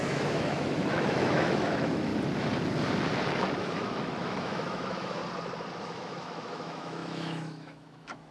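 Ambulance van's engine running and tyres rolling on pavement as it drives past and pulls up ahead; the sound is loudest about one and a half seconds in, tapers off and drops away about seven and a half seconds in, followed by a short click.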